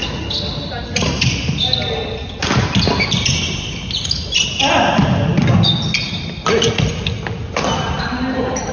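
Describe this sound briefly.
Badminton rally on an indoor wooden court: rackets strike the shuttlecock again and again with sharp hits, and shoes squeak and thud on the floor, all echoing in the large hall. Players' voices are heard now and then.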